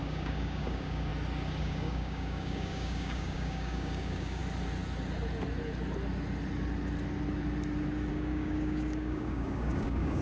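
Steady outdoor background noise: a low rumble with a faint steady hum, and a fainter steady tone for a few seconds past the middle.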